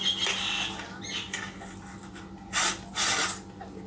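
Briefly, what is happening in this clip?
Plastic parcel packaging rustling and crinkling as it is unwrapped by hand, with small clicks and knocks of handling.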